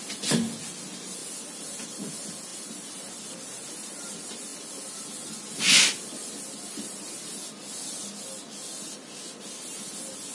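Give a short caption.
Chalkboard duster being wiped across a green chalkboard to erase chalk writing: a soft, steady rubbing hiss.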